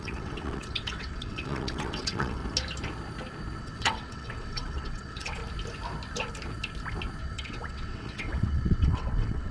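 Vegetable oil poured in a stream from a plastic jug into a large aluminum fry pot, with many small drips and splashes, louder near the end.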